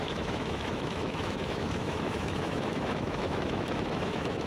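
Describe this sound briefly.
Steady wind rushing over the microphone of a camera carried on a moving gravel bike.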